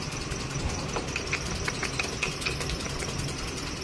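Golden retriever chewing a plastic soda bottle: a scattering of sharp crackles and clicks from the plastic, over a steady low hum.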